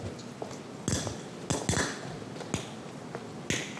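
About six short, sharp clicks and knocks, irregularly spaced, starting about a second in, with the last one near the end, over quiet room tone.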